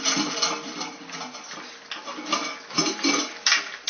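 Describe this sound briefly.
Markiesje puppies drinking from a stainless steel bowl, lapping and nosing it so it clatters and rings against the tiles.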